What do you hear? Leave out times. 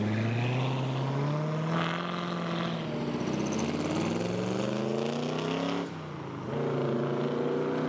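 Chevrolet Corvette V8 engines accelerating away one after another, each note climbing in pitch, dropping at a gear change and climbing again.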